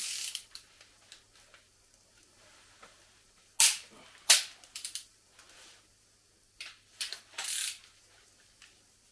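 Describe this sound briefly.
Torque wrench tightening cylinder head bolts on a diesel engine block.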